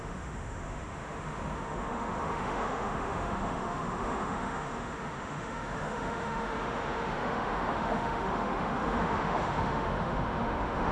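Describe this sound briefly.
Traffic noise heard from a moving bicycle: vehicles pass in slow waves that rise and fade, over a steady rush.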